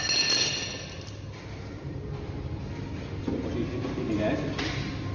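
Metal clinking and ringing from a cable-pulley gym machine's hardware as the rope attachment is picked up off the floor, a sharp clink followed by about a second of rattling, then quieter handling sounds.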